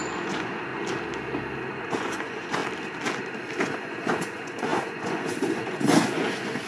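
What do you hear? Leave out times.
Irregular scrapes, clicks and knocks from rummaging inside a steel oil-drum pit-fire kiln as fired pots are dug out, mixed with footsteps crunching on gravel.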